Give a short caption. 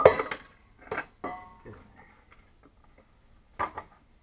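Pureed peas being scraped out of a plastic food-processor bowl with a silicone spatula into a metal mixing bowl: soft scraping and clicking with scattered knocks and clinks.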